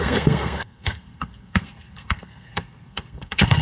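A basketball smacking on asphalt and against a brick wall: a handful of sharp, separate impacts at irregular spacing, the loudest pair about three and a half seconds in. For about the first second, a rushing splash of icy water and slush that cuts off suddenly.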